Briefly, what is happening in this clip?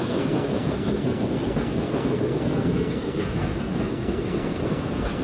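Passenger cars of a train rolling past close by, their wheels clacking over the rail joints.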